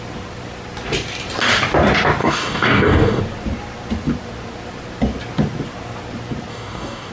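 Clicks, knocks and scraping from a hand cutter working at the metal strip connections of a lithium-ion scooter battery pack while the pack is handled. A burst of knocking and scraping about two seconds in, then a few single clicks.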